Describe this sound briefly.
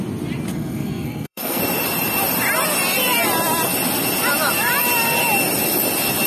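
Jet aircraft noise on an airport apron: a steady high whine over a rumble.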